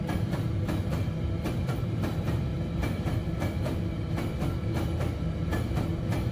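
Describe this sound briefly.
Empty iron-ore gondola wagons of a long freight train rolling past, with a steady, rapid clickety-clack of wheels over the rail joints and a constant rumble.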